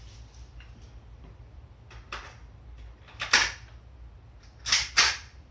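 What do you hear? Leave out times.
Airsoft gas-blowback Glock 26 pistol firing three sharp shots: one.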